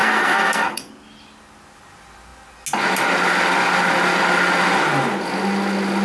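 Single-phase 2 HP metal lathe running, then shut off with a click of the stop button just under a second in; after about two quieter seconds it is restarted with another click and runs with a steady hum. A little after five seconds in the hum steps up slightly in pitch as the speed knob is turned.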